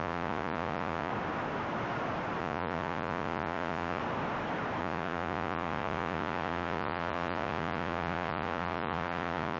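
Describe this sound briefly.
Heavy rain falling steadily, a dense even hiss.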